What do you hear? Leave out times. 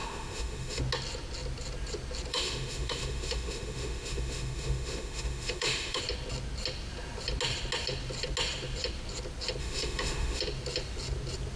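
Ratchet wrench clicking in short, irregular runs of sharp ticks as the two 13 mm bolts on the clutch slave cylinder are undone.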